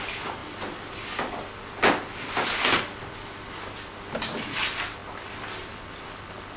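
Short, faint rustles of things being handled, with a sharp knock about two seconds in.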